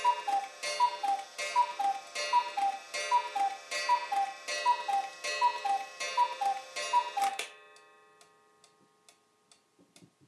Cuckoo-clock
The ticking and striking of the cuckoo clock.
bird, clock, cuckoo, mechanical, recorder